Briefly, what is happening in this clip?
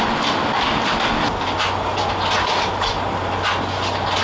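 Restaurant kitchen clatter: irregular knocks and clinks of utensils and cookware.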